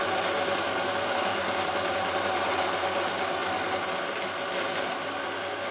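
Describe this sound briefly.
Electric abrasive cut-off saw (chop saw) grinding through steel rebar under a steady motor hum.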